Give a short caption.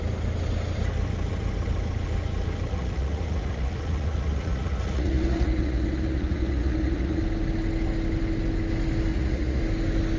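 Car engine idling with a low rumble.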